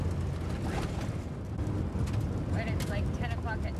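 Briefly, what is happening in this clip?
Camper van driving on a rough gravel road, heard from inside the cabin: a steady low engine and tyre drone with scattered knocks and rattles from the road surface.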